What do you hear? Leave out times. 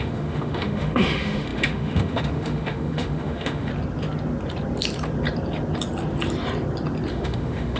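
A person chewing a bite of a rolled tortilla, with a few faint mouth clicks scattered through the chewing.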